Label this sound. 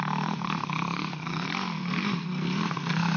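ATV engine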